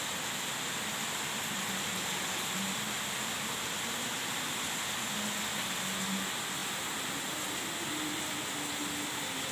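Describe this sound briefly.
A steady, even rushing hiss with no breaks, like heavy rain or running water.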